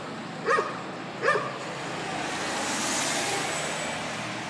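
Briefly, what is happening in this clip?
A dog barking.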